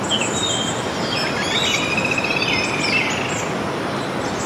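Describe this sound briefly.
Many birds chirping and calling in short repeated notes over a steady rush of flowing river water.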